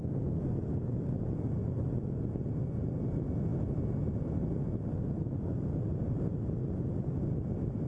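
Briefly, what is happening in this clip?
Rotax 582 two-stroke twin engine and pusher propeller of a Pegasus Quantum flexwing microlight running steadily in flight, mixed with wind rushing over the microphone.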